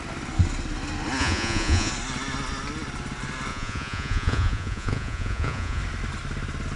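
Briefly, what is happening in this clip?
Dirt bike engines running at idle, with a few knocks.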